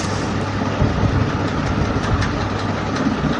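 Steady low rumbling background noise with a few faint ticks.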